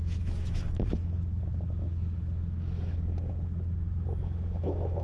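4x4 truck engine idling steadily, a low even hum, with two sharp knocks about half a second in.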